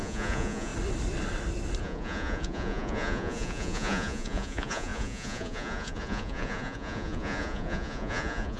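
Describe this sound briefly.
Mountain bike ridden fast down a dirt singletrack: wind buffeting the microphone, tyres rolling over the dirt and the bike rattling and clicking steadily over the bumps.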